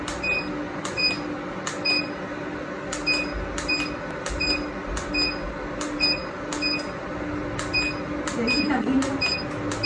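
Diode laser hair-removal machine firing its handpiece in a steady run of pulses, each marked by a short high beep and a click, about every three-quarters of a second, over the steady hum of the machine.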